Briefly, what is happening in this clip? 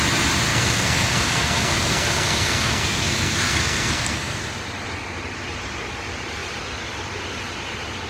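Slow freight train passing close beneath: the low rumble of diesel locomotives.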